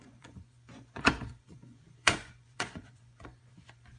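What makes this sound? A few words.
pouring water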